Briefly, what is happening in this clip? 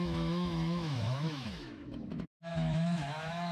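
Chainsaw engine running at high speed under load, cutting through a large log.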